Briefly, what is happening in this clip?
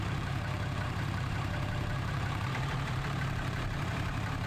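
Ram pickup truck's engine idling steadily as the truck creeps backwards at low speed, a deep, even hum.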